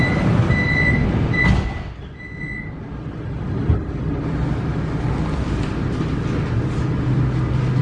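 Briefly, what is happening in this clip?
Vienna U-Bahn train's door-closing warning: a series of about seven short high beeps.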